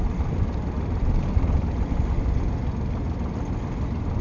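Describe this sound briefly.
Steady low rumble aboard a sailing yacht under way.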